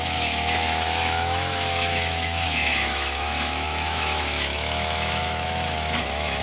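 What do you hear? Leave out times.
A '328' two-stroke backpack brush cutter running at high speed as its blade cuts through tall, dense grass and weeds. Its engine pitch wavers up and down as the load changes.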